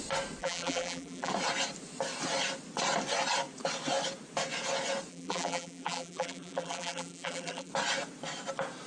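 Metal spoon scraping and stirring red curry paste around in oil in a nonstick frying pan, in short repeated strokes about two to three a second.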